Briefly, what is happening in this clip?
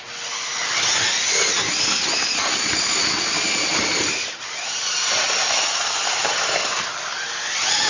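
Cordless drill turning a spiral paddle mixer through wet concrete in a plastic bucket. The motor whines in long runs, its pitch rising and shifting with the trigger and cutting out briefly several times.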